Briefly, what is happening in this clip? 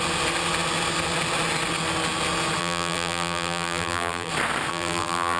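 Motor of a radio-controlled aircraft running steadily, heard loud and close from its onboard camera with wind rushing over the microphone.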